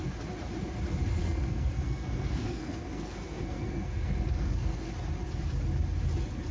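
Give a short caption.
GE U20C (GEU-20 class) diesel-electric locomotive running along the line, heard from its cab: a steady deep engine rumble mixed with wheel-on-rail noise.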